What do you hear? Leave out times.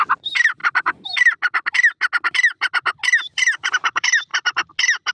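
Grey francolin calling: two long bouts of loud, rapid, repeated shrill notes with a short break between them.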